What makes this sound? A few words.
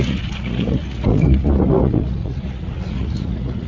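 pouring grain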